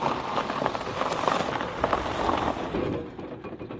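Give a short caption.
A vehicle running as a truck backs a boat on its trailer into a shop.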